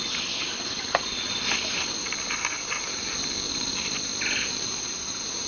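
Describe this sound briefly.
Steady high-pitched chorus of insects, with three short chirps from another creature spread through it.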